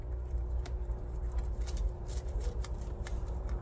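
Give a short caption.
Prairie dog chewing fresh grass stalks: an irregular run of small crisp clicks and crunches, over a steady low hum.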